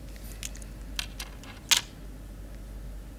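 Irregular clicks of a laptop keyboard being typed on, about eight taps spread over the few seconds, the loudest about two seconds in.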